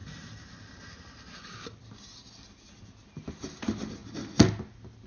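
Wooden puzzle box being opened: a soft, dry rubbing as the wooden lid slides off, then a few light wooden knocks and clacks as the parts are handled and set down, the sharpest knock a little before the end.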